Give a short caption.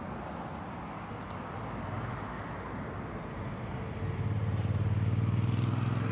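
Road traffic: a steady wash of passing car noise.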